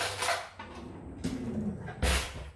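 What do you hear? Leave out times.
Metal cutlery clattering as a kitchen drawer is rummaged for a spoon, with a rapid run of sharp clinks.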